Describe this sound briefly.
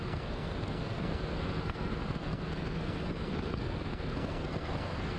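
Bass boat outboard motor running at speed, with heavy wind noise on the microphone.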